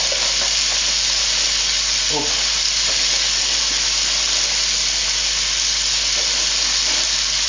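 Tomato-and-carrot marinade, thinned with water, boiling hard and sizzling in a frying pan on a gas burner: a steady, loud hiss.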